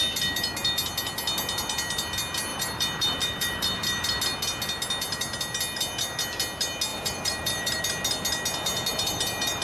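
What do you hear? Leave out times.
Safetran mechanical railroad-crossing bells ringing continuously with rapid, evenly spaced strokes, sounding the warning for an approaching train.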